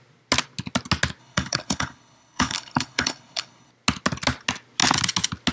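Typing on a computer keyboard: quick runs of key clicks with short pauses between them, busiest near the end.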